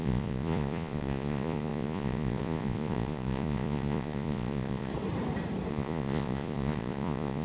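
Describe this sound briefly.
Express passenger train running at speed through a tunnel, heard from aboard: a steady, loud running noise of wheels on rails, carried on without a break.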